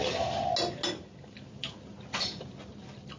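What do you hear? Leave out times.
Cutlery clinking and scraping against a bowl while eating, with irregular sharp clinks and short pauses between them.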